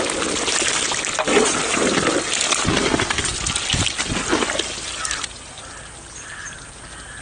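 Thick chicken curry gravy being stirred and ladled in a large pot: wet squelching and splashing with many small clicks, easing off to a quieter, steadier bubbling about five seconds in.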